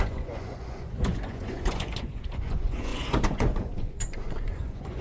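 Scattered knocks, clicks and rattles of a sailboat mast and its rigging hardware being handled while the mast is unfastened, over a steady low rumble.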